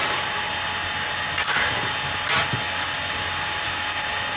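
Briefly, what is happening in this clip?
K'nex plastic connectors being pressed and snapped together in the hands: scattered light plastic clicks and brief rattles.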